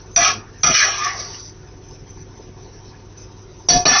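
Spoon clinking and scraping against a frying pan as sauce is scooped out of it. There are three quick clinks at the start, the last trailing into a short scrape, and then two more clinks near the end.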